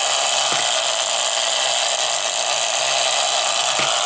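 Plastic gear train of a da Vinci helicopter model kit whirring steadily as its counterweight unwinds and spins the rotor.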